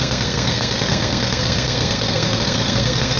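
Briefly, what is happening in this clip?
Saito FG-30B 30cc four-stroke gasoline model-airplane engine running steadily on a test stand with its propeller spinning, during its break-in run.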